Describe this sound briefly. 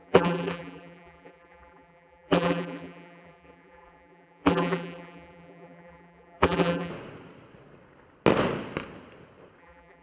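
A 100-shot, 1-inch (25 mm) firework cake.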